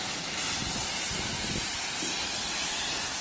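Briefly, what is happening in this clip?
Steam locomotive hissing steadily, close up, as a rake of carriages rolls past on the next track.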